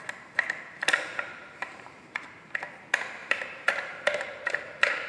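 Sharp, irregular plastic clicks and rattles, a few a second, as a wing nut is twisted off a plastic wall-fan bracket by hand.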